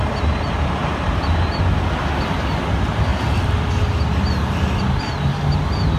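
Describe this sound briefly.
A vehicle engine running nearby.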